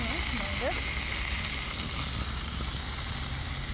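Sliced sausages sizzling in a small pan over a portable gas canister stove, with the steady hiss of the burner underneath.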